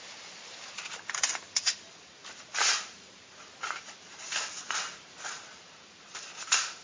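Short scrapes, clicks and rustles of a small metal camp pot and cookware being handled, about a dozen coming irregularly, the loudest about two and a half seconds in and again near the end.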